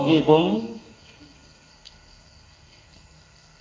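A man's drawn-out word trails off in the first second, then a pause in which only a faint, steady high-pitched chirring of insects, like crickets, is heard in the background.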